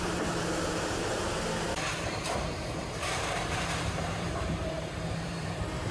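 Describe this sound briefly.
Demolition excavator working, its engine running steadily, with a few sharp cracks and crunches of breaking debris.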